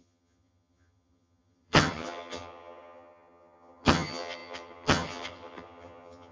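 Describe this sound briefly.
Three 9mm pistol shots from a Glock 45 MOS.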